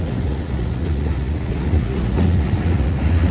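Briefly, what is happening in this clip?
Loaded freight hopper cars rolling past over a grade crossing: a steady low rumble of steel wheels on rail, with long drawn-out high wheel squeals coming and going.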